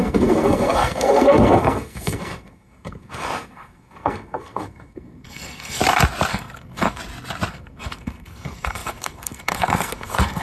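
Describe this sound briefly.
Paper stickers being peeled and pressed onto a cardboard play scene, with crinkly rustling and scraping in several separate bursts.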